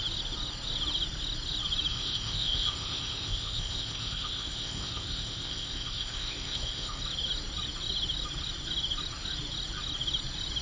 龍新路三水段, Longtan Dist., Taoyuan City - early morning
early morning, Next to the farm, Frogs, Insects, Binaural recordings, Sony PCM D100+ Soundman OKM II